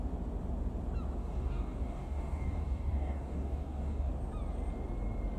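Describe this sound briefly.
Cessna 172 Skyhawk's four-cylinder Lycoming piston engine droning steadily overhead, a low rumble.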